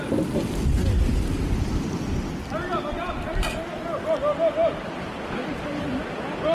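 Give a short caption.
Steady rush of a flowing river.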